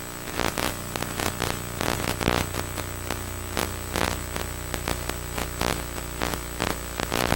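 VHS tape playback noise on a blank stretch of tape: faint irregular clicks and pops over a low steady hum and a thin high-pitched tone, the loudest pop a little under two and a half seconds in.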